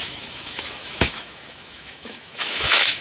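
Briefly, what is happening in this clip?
Leaves and twigs rustling and snapping as someone pushes on foot through dense undergrowth: a few separate short crackles.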